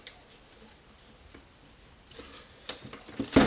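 Handling noise of small hard objects: a few light clicks, then a sharp knock about three and a half seconds in, followed by smaller clicks.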